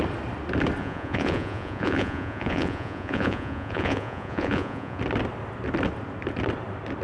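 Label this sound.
footsteps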